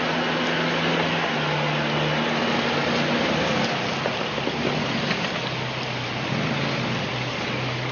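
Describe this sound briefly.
Toyota 4Runner's engine running at low revs as the SUV crawls over a rocky trail.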